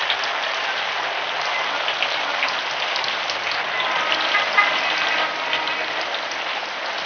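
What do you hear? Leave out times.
Steady rain falling on a street, a dense even hiss of rainfall. A few brief high tones sound faintly through it.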